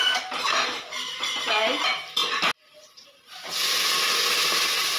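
A spoon stirs fried onions in a pressure cooker, clinking and scraping against the pot. After a short break about two and a half seconds in, a steady, loud sizzle of frying takes over.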